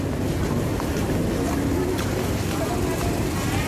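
Open-air street market ambience: indistinct chatter of shoppers and stallholders over a steady street hum, with a few small clicks and knocks.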